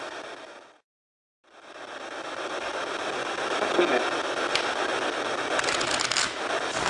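Heavy, steady hiss of an amplified audio recording. It fades out to dead silence about half a second in, then fades back in. A few sharp clicks and crackles come in the second half.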